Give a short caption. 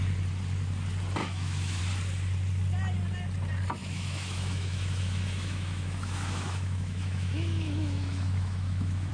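Outrigger boat's (bangka) engine running with a steady low drone.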